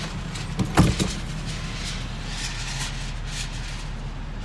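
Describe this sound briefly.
Buick 3800 V6 idling at about 1,000 rpm, heard from inside the car's cabin as a steady low hum.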